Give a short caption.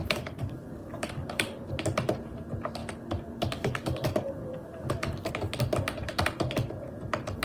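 Fast, continuous typing on a lubed Logitech G213 keyboard with membrane Mech-Dome keys.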